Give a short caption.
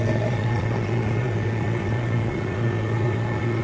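Electric juicer running steadily with a constant motor hum while juicing watermelon, juice running out.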